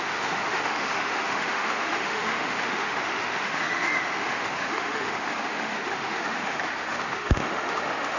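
A large audience applauding steadily, with one sharp thump about seven seconds in.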